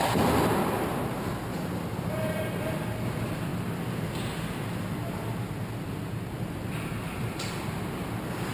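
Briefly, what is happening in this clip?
Ice hockey play in a rink: skates scraping the ice.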